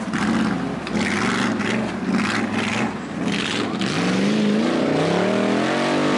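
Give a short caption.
Off-road race buggy's engine revving hard.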